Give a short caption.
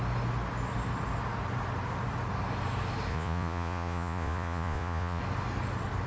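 Steady low background hum with an even hiss and no distinct events.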